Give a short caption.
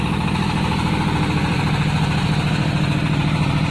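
Engine of a tractor-mounted hydraulic water well drilling rig running steadily under drilling load, with a steady, even hum.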